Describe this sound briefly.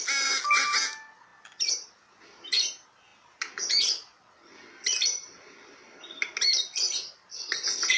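Small blue caged parrot calling: bursts of shrill, rapid chirps.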